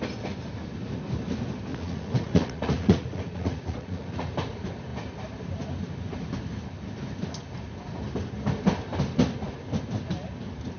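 Wheels of a moving passenger coach running on the track: a steady low rumble broken by groups of sharp clicks as the wheelsets pass over rail joints, heard through an open coach door.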